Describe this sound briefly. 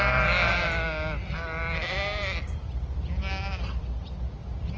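A flock of Zwartbles sheep bleating as they run in to be fed: many overlapping, wavering bleats that come in waves.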